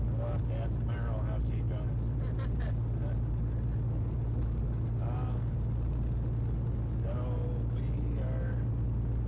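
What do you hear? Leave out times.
Steady, loud drone of a semi-truck's diesel engine and tyres heard from inside the cab at highway speed, with intermittent indistinct voices over it.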